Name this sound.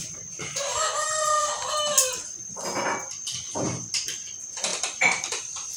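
rooster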